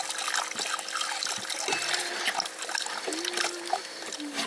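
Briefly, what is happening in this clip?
Water splashing and trickling.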